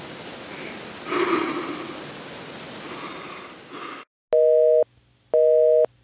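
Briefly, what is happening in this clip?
Telephone busy signal.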